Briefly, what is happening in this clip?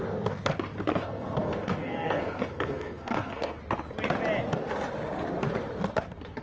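Skateboard wheels rolling on concrete, broken by many sharp pops and clacks as the board's tail snaps and the board lands on tricks.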